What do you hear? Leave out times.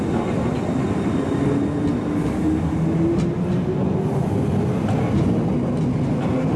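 London Underground Piccadilly line 1973 Tube Stock train pulling out and picking up speed, with a rising whine over the steady rumble and clatter of its wheels on the track.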